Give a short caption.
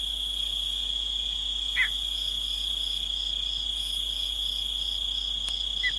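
Crickets trilling.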